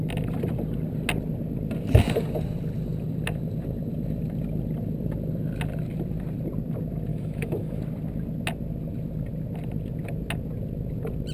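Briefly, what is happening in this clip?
Boat engine running steadily with a low drone, heard through the hull.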